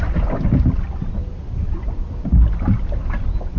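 Small waves slapping against a bass boat's hull, over a low rumble of wind on the microphone, with a heavier dull thump about two and a half seconds in.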